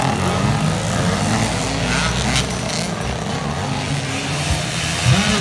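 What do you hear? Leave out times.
Several dirt bike engines revving as the bikes race around a motocross track, their pitch rising and falling with the throttle.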